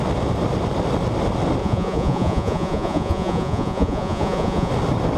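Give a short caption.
Steady rush of wind buffeting the microphone of a hood-mounted camera on a car at high speed, with the car's road and engine noise underneath.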